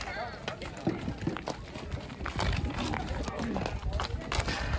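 Street hockey sticks clacking and knocking against the ball and the asphalt in scattered sharp hits, with players and onlookers calling out.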